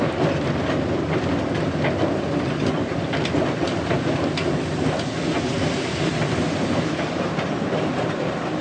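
Class 05 diesel shunter heard from inside its cab while running along the line: a steady engine drone and running rumble, with scattered short clicks through it.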